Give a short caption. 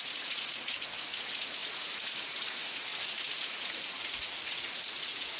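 Heavy rain falling steadily, an even hiss of drops on the ground and leaves.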